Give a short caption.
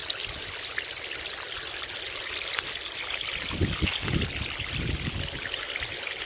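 Thin jets of water spraying from small holes in a PVC drip-irrigation pipe, hissing and trickling steadily onto the soil.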